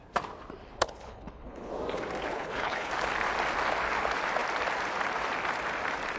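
Two sharp tennis ball strikes off racket strings about half a second apart, then a crowd applauding, swelling up and holding steady before cutting off suddenly.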